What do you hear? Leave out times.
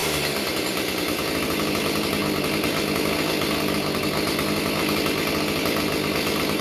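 Echo CS-310 chainsaw's small two-stroke engine fires up from a cold start on part choke.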